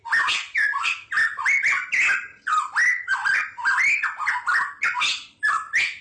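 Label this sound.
songbird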